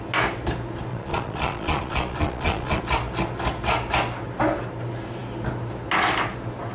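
Kitchen knife tapping and scraping on a plastic cutting board, a quick run of light knocks about three or four a second, as charred skin is cleaned off roasted green pepper halves. A longer, louder scrape comes about five and a half seconds in.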